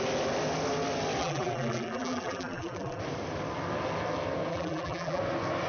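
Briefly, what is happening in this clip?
A field of USAC Silver Crown race cars' engines running laps around a dirt oval, many engine notes overlapping and rising and falling as cars pass.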